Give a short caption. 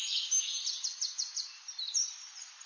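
Songbirds singing.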